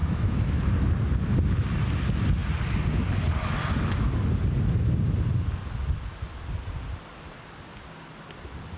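Wind buffeting the camcorder's microphone in a heavy, irregular low rumble that eases off about six seconds in, leaving a quieter outdoor hiss.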